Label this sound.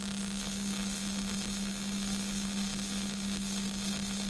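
welder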